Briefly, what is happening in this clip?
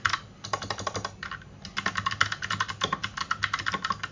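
Computer keyboard typed on rapidly and continuously during a speed-typing test: a fast, uneven stream of key clicks.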